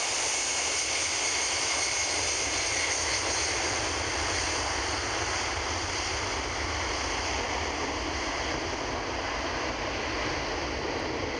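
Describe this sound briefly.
McDonnell Douglas MD-11 trijet's jet engines at takeoff power on the runway roll: a loud steady rushing noise with a strong high hiss that slowly fades as the aircraft moves away.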